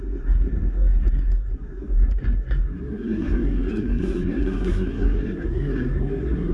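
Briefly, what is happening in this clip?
Four-wheel-drive vehicle driving over soft beach sand, with a steady low rumble of engine and tyres.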